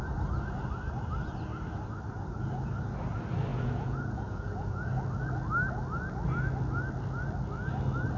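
A chorus of frogs calling: many short rising chirps, several a second and overlapping, over a steady low rumble.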